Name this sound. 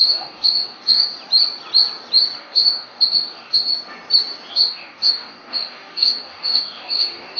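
animal chirp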